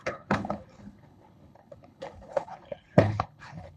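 Cardboard Plarail toy-train box handled and moved on a table: scattered light scrapes and taps, with a sharper knock about half a second in and the loudest knock about three seconds in.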